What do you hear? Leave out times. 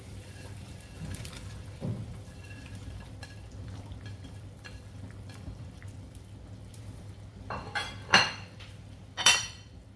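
Bowl and utensils knocking against a cooking pot as vegetables are tipped into soup and stirred: light clatter.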